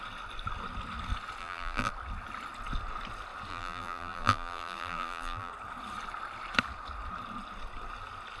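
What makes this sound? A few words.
kayak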